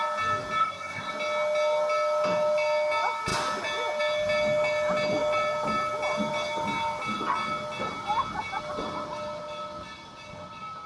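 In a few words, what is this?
steam locomotive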